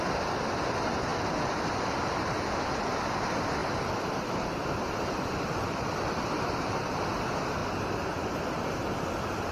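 Steady rush of flowing river water, an even noise that holds without change.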